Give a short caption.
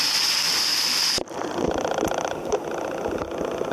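Steady rush of running water at a koi pond.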